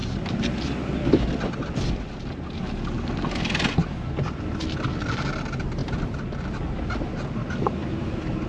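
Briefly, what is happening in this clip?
Cabin noise of a small car driving slowly over a rough dirt track: a steady low rumble with frequent knocks and rattles as the wheels go over bumps, and a few sharper thumps.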